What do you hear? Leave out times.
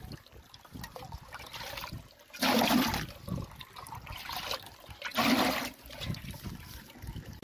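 Water poured from a steel bowl into a steel bucket, about eight splashing pours one after another, over a tap running in a thin stream into a steel basin.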